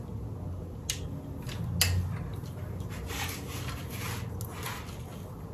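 A few faint clicks, about a half and one and a half seconds in, then light scraping: small bracket hardware being fitted by hand at a motorcycle's front fork.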